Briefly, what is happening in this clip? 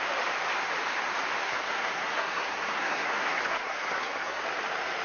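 A large audience applauding, starting sharply just after the orchestra's final note.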